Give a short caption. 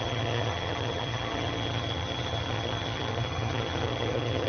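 Metal lathe running steadily with a low drone and whine while turning a part.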